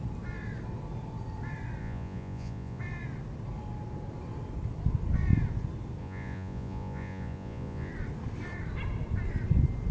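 A bird calling over and over in short, harsh calls, roughly one a second with a pause in the middle. Beneath it is a low rumble of wind on the microphone that swells about halfway through and again near the end.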